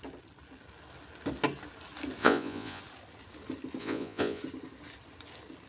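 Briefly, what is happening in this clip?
Metal spatula scraping through raw shrimp in a wok and knocking against the pan, with a few sharp clanks and runs of short clinks.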